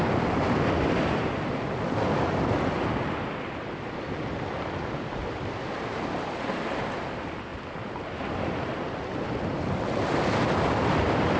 Koto island, Taitung County - At the beach
At the beach, Waves
Zoom H2n MS+XY
Taitung County, Taiwan, 30 October 2014, 08:45